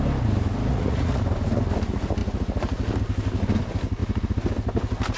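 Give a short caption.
Honda 420 ATV's single-cylinder engine running steadily at low speed over rough trail.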